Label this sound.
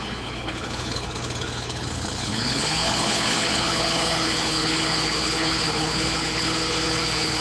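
machine engine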